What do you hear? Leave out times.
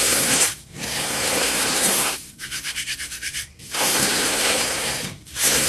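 Plastic model-kit parts being clipped from the runner with hobby nippers: a quick run of sharp plastic snips.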